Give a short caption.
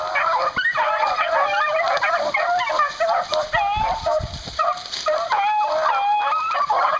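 A pack of beagles giving tongue while running a rabbit: many overlapping bawls and chops in a dense chorus.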